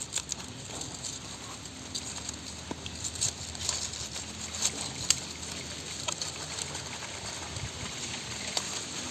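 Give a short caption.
Soft rustling and crackling of a fresh banana leaf being folded and tied into a parcel by hand, with scattered small clicks and ticks.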